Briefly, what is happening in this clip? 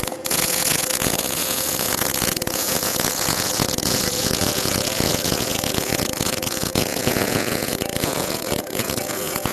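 MIG welding arc laying fillet beads on thin square steel tube: a steady crackling sizzle with a faint steady tone underneath.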